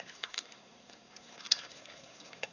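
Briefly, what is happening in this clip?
Plastic engine-bay parts and a rubber air intake boot being handled and fitted by gloved hands: irregular clicks, knocks and plastic rustling.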